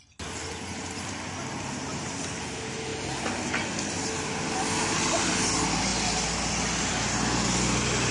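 Road traffic with a city bus passing close, its engine running and tyres on the road. Starts suddenly about half a second in and grows louder through the second half before easing near the end.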